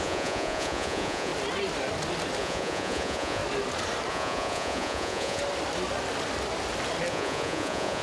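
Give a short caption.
Indoor pool-hall ambience: steady splashing and churning water from freestyle swimmers racing, under a low murmur of spectators' voices.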